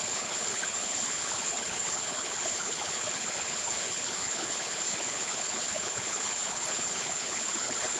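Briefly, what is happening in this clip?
Slurry from the emptied gold-ore drums pouring out of pipes through cloth filter bags into a concrete settling pit: a steady rushing splash of water, with a steady high-pitched whine over it.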